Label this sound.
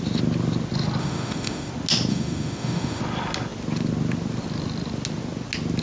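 cat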